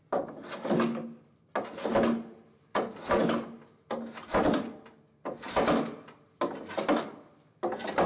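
Metal hand plane taking shavings across a glued-up birch-strip board: nine strokes about a second apart, each starting sharply and trailing off.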